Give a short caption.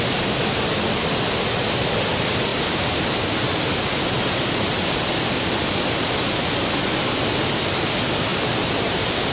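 Water rushing over the brink of Niagara's Horseshoe Falls, a steady hiss with little deep bass.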